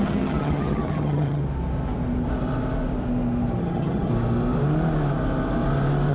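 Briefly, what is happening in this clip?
1964 Mini Cooper S's BMC A-series four-cylinder engine revving hard under racing load. Its pitch climbs through each gear and drops sharply at the gear changes, several times over.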